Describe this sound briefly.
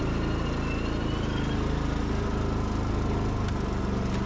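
Tractor engine running steadily as it drives, its pitch drifting up and down slightly.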